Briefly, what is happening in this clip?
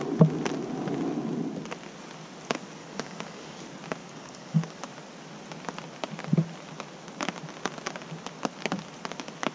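Rain dripping on a tarp overhead: irregular sharp ticks of single drops over a steady faint patter, with a few duller knocks among them.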